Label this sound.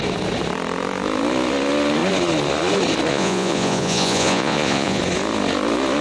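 dirt bike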